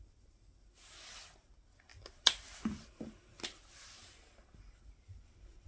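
Dry-erase markers working on a whiteboard: a short scratchy marker stroke about half a second in, two sharp clicks of a marker cap with small knocks between them a little past halfway, then another short stroke.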